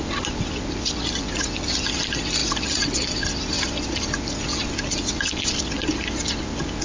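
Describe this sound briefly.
Small metal clicks and light scraping as an Allen key turns the pad retaining pin into a Tektro hydraulic disc brake caliper.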